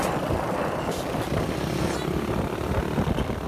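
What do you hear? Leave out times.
Yamaha RXT 135 two-stroke motorcycle engine revving as the bike accelerates away.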